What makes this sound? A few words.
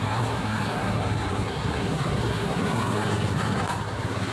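traffic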